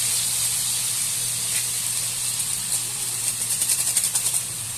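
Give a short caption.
Chicken and chopped vegetables sizzling in a hot metal wok, with a metal spatula scraping and knocking as it stirs them.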